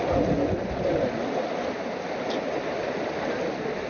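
Canal water rushing and splashing as elephants wade and thrash through it, a steady churning of water.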